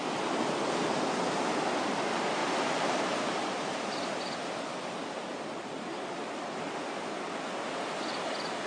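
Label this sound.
ocean waves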